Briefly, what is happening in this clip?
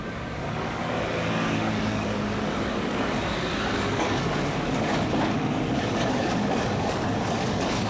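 Streetcar running on street track.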